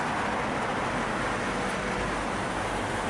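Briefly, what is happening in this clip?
Street traffic noise. A city bus passes close by.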